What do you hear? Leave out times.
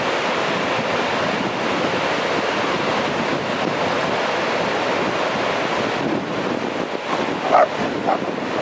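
Ocean surf washing steadily on a sandy beach, with wind buffeting the microphone.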